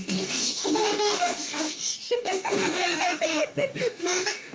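A baby laughing in repeated bursts of giggles, set off by a cat licking its toes.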